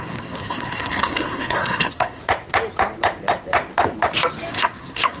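Knife chopping on a cutting board in quick, even strokes, about four a second, starting about one and a half seconds in.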